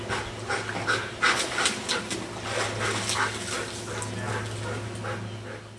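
Dog panting hard, about two to three breaths a second, over a steady low hum; it fades out at the end.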